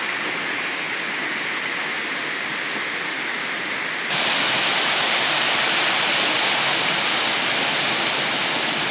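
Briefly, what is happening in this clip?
Steady rush of a tropical waterfall, getting louder in three sudden steps.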